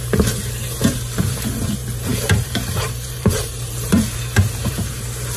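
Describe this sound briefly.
Wooden spoon stirring and scraping thick rice porridge around a non-stick pan.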